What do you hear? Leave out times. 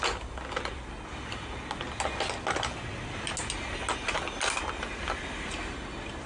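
Faber-Castell Polychromos coloured pencils clicking and rattling against each other and their tin as they are picked through, with short rustles of handling in between.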